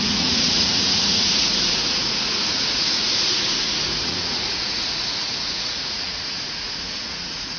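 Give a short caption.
Street traffic on a wet road: a steady hiss of tyres on wet pavement with engines running low underneath, swelling as cars pass close.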